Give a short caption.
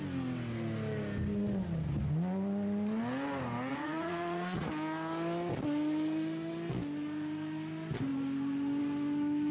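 Rivet Nissan rally buggy engine accelerating hard up through the gears, the revs climbing and dropping back with each upshift.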